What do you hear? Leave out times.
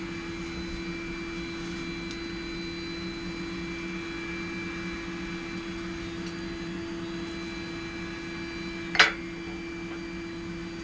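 A small lit forge hums steadily.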